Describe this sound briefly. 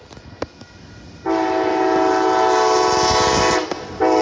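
Amtrak passenger train's horn sounding a chord of several notes at once in a long, long, short, long pattern, the signal for a crossing.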